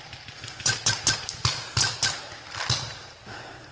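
A paintball marker firing a quick, uneven string of about eight sharp pops, bunched between about one and three seconds in.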